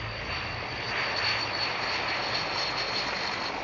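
Transall C-160 turboprop engines and propellers running loud as the aircraft rolls out on the runway just after landing, with a steady high whine over the engine noise.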